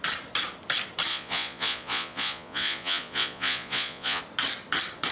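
Steel wire brush scrubbing hot forged steel on an anvil, about four quick strokes a second, each a harsh scratchy rasp: knocking the forge scale off the hot workpiece.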